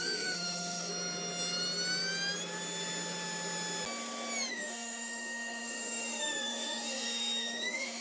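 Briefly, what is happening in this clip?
Router table motor whining as a raised-panel bit cuts the edge of a solid cherry panel, its pitch dipping under load and rising again.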